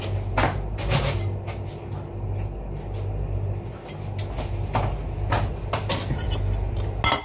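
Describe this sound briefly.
Dishes and utensils clinking and knocking now and then as rice is served.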